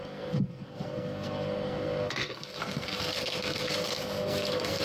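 A table knife clicks and scrapes as it spreads jam onto a slice of bread. From about halfway through, a plastic bread bag crinkles and rustles as it is handled, over a steady faint hum.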